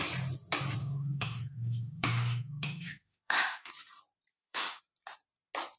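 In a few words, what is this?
spatula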